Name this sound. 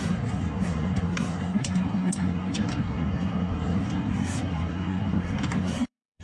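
machine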